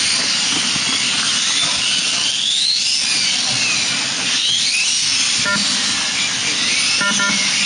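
High-pitched whine of electric 1/8-scale Kyosho Hang On Racer RC motorcycles racing. The pitch rises again and again as the bikes accelerate along the straights, over a steady hiss. A few short beeps come in the second half.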